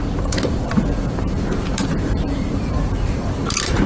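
A few light clicks of a hand screwdriver's bit on the oil filter cover bolts of a Keeway Strike 125 engine as they are tightened in turn, with a brief scrape near the end.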